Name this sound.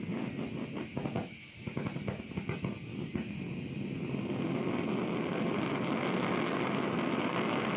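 alcohol burner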